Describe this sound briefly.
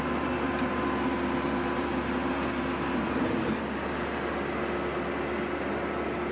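TYM T574 tractor's diesel engine running steadily under load while its front-end loader works in a flowing creek, with the rush of the water underneath.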